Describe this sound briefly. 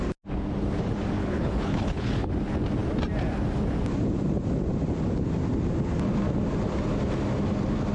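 Yamaha FX Cruiser HO WaveRunner's four-cylinder four-stroke engine running at speed, with wind noise on the microphone. The engine drone holds steady.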